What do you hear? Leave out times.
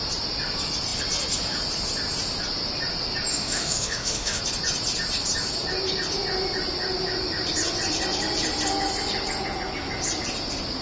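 Tropical forest ambience.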